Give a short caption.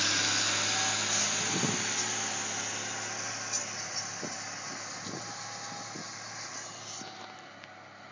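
Ford 8630 Powershift tractor's turbocharged six-cylinder diesel working under load pulling a reversible plough, with a high whine over the engine note.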